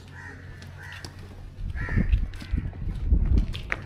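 A bird calls several times with short, harsh calls. From about halfway a louder low rumble of noise on the microphone sets in.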